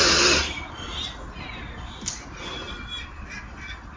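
A woman's short breathy vocal sound, lasting about half a second, then a quiet room with one faint click about two seconds in.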